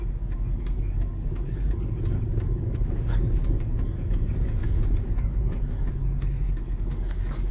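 Car cabin noise while driving: a steady low engine and road rumble heard from inside the vehicle, with scattered faint ticks.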